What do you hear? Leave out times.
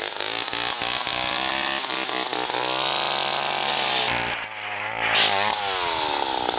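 A two-stroke chainsaw runs with a steady low hum.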